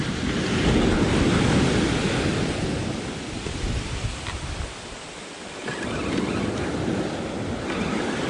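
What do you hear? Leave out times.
Ocean surf breaking close by and washing up the sand, swelling and easing, with wind buffeting the microphone.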